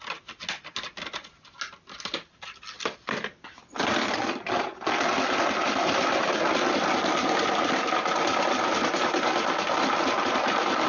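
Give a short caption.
Markers rattling together in a clear plastic tub as it is shaken.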